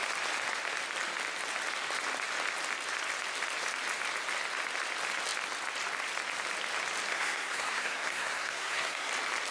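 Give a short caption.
A large audience applauding steadily and at length.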